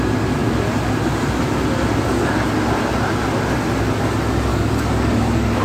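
Steady low rumble of idling vehicle engines and street noise, with a constant hum underneath.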